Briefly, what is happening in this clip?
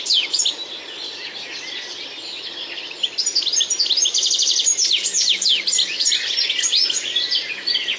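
European robin singing.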